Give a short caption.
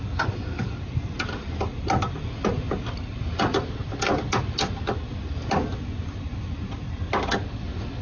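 Small ratchet wrench clicking in short, irregular runs while nuts are tightened onto a starter solenoid's terminal studs, with the odd metal clink of the tool.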